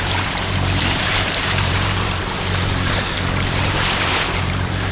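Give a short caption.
A sailboat's engine running steadily with a low hum while it motors in to anchor, under a gusting rush of wind on the microphone.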